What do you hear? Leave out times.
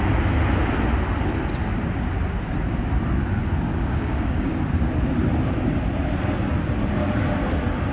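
Jet engines of an IndiGo Airbus A320-family airliner moving along the runway.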